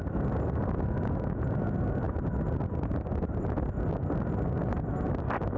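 Motorcycle riding at road speed: steady engine and road noise under wind buffeting the action-camera microphone.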